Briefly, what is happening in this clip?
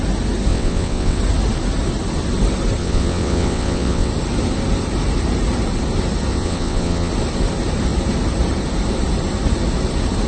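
Passenger coaches of an express train rolling past on the rails, a steady, unbroken rumble of wheels on track.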